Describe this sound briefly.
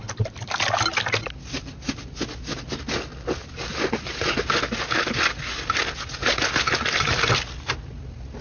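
Hands squeezing, poking and pressing slime, making runs of small sticky clicks, crackles and squelches.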